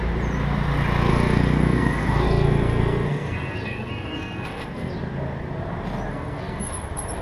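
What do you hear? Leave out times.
Street traffic noise.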